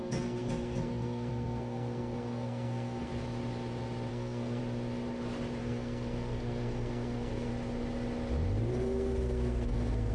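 Garage door opener running with a steady hum, a few clicks as it starts. About eight and a half seconds in, a Mercedes-Benz car's engine comes in, rising in pitch and growing louder as the car rolls up. The hum stops near the end.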